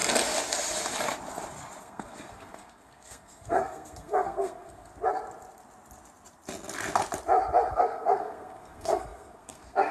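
A rush of scraping noise at the very start, then a dog barking in short, sharp barks: a few spaced ones, then a quick run of them about six and a half seconds in, and two more near the end.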